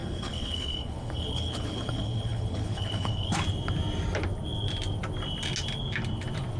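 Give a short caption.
A cricket chirping at night.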